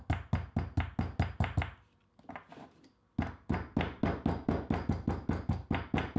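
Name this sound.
hammer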